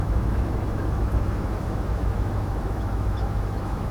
houtribdijk: trintelhaven - the city, the country & me: trintelhaven, at the shore of the dike
seagulls, traffic noise
the city, the country & me: july 6, 2011